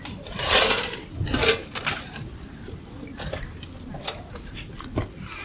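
A short rustling hiss about half a second in, then light clicks and knocks of objects being handled.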